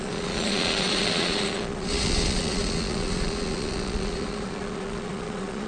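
A person's breath close to the microphone, a soft inhale-like swell with a faint whistle, then a sudden exhale about one and a half seconds in that fades away, over a steady low electrical hum.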